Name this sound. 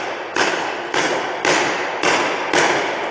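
paintball marker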